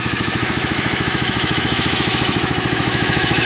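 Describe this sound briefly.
Single-cylinder four-stroke engine of a brand-new Apollo 125cc automatic kids' ATV idling steadily and quietly.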